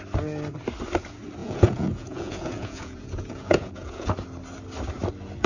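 Cardboard packaging being handled: a thread sample box knocked and slid about inside a cardboard shipping carton, giving several sharp taps and knocks, the loudest about one and a half seconds in, with rustling between.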